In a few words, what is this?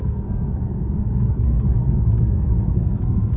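car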